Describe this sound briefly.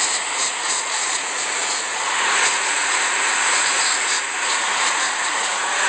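Corded electric drill running a 120-grit flap wheel against a rusty steel sledgehammer head, sanding off the rust: a steady high motor whine with a rough grinding hiss that rises and falls as the wheel is pressed on and moved over the metal.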